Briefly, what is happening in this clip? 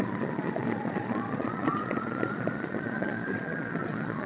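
A siren wailing.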